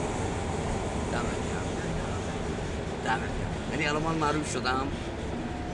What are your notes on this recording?
I used a Zoom H6 holding in my hand and entered metro station and ...